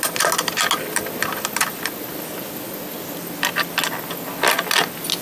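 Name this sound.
bicycle saddle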